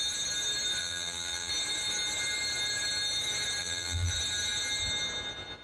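A cluster of altar bells shaken in a continuous, steady jingling ring, the signal of the elevation at the consecration. Two low thumps come about three and a half and four and a half seconds in, and the ringing dies away at the very end.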